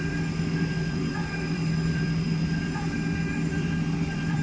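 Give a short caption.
High-speed spindle of a CNC milling machine cutting a metal block under coolant spray: a steady machine whine made of several held tones over a hiss, heard through the machine's glass enclosure.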